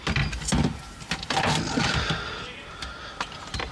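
Clicks, taps and scrapes of a Sony head unit and its mounting brackets being handled and offered up against the car's plastic dash console. Several sharp knocks come in the first two seconds, with fainter handling noise after.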